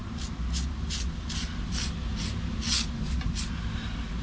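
Paintbrush stippling paint into a gravel non-slip patch: a run of short scratchy strokes, about two or three a second, that stop near the end, over a steady low rumble.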